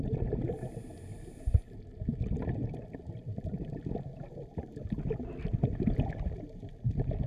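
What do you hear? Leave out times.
A scuba diver's breathing heard underwater: surging, rumbling rushes of exhaled bubbles.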